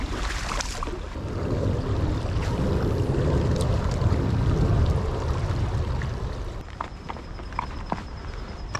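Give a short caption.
Footsteps wading and crunching through a shallow rocky creek.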